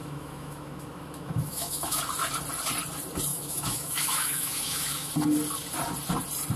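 Kitchen tap running into a stainless-steel sink while hands wash something under the water, starting about one and a half seconds in. A few knocks and clinks come near the end, the loudest one about five and a half seconds in.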